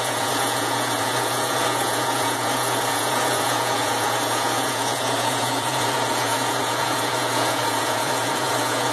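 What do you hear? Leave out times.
A drilling machine running steadily as its cutter bores a hole through thick steel plate.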